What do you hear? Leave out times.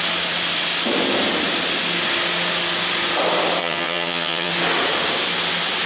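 Steady hiss of steam in a locomotive depot.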